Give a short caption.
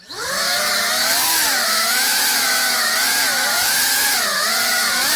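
GEPRC Cinelog 35 ducted FPV drone's brushless motors and propellers whining, the pitch wavering up and down with the throttle.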